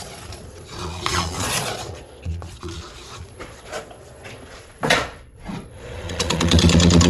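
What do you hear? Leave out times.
Wood lathe spinning a birch workpiece while a turning tool cuts into it: a steady, loud shearing hiss over the motor's hum, broken by brief gaps when the tool lifts off.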